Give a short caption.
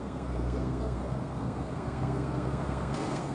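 Large bus engines running as coaches manoeuvre slowly, over a steady traffic rumble.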